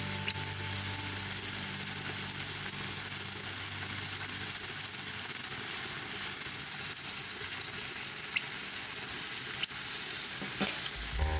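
Tomato sauce simmering in a stainless steel pan on a gas hob, a steady crackling hiss of small bubbles, over a steady low hum.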